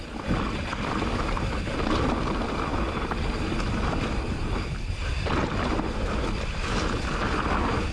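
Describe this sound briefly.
Mountain bike rolling fast down a loose dirt and stone trail: wind rushing over the microphone over the crunch of tyres on gravel and the chatter of the bike.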